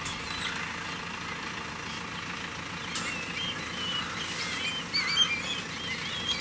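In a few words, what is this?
birds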